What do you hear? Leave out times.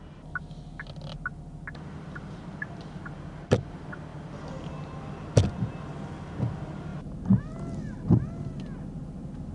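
Clicks of the Genesis G90's cabin controls: a quick run of detent clicks from a scroll wheel or knob.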